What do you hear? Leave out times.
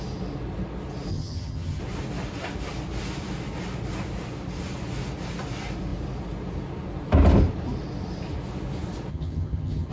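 Kitchen cabinet doors being opened and shut, giving three short knocks.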